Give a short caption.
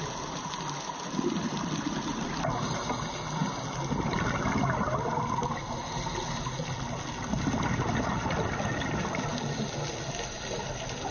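Scuba divers' exhaled bubbles rushing from their regulators, heard muffled underwater.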